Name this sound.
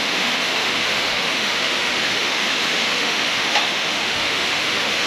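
noise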